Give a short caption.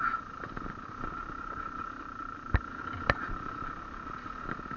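GasGas EC300 300cc two-stroke single-cylinder engine running at low, steady revs while the bike is ridden. Short knocks come through.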